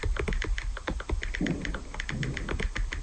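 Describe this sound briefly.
Typing on an iPad's on-screen touchscreen keyboard.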